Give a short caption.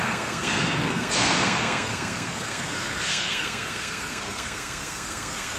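Bus body frame welding fixture at work.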